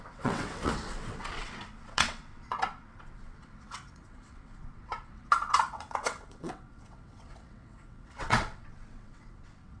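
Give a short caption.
Hands opening a trading-card box and handling its cardboard and plastic packaging: scattered clicks, taps and short rustles with quiet stretches between.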